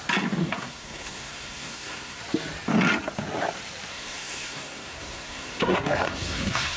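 A long-handled ladle stirring chopped giant taro in spiced oil in a large metal pot, with irregular scrapes and knocks against the pot over a steady sizzling hiss from the frying. The loudest scrape comes about two and a half seconds in, and the stirring grows busier near the end.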